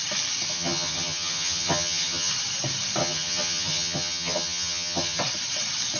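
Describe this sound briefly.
Shrimp, garlic, carrot, sausage and mushroom pieces sizzling in oil in a nonstick frying pan as they are stir-fried.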